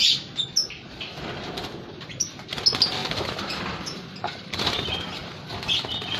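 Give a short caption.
Lovebirds chirping in rapid high-pitched clusters, with wings flapping and many short sharp clicks.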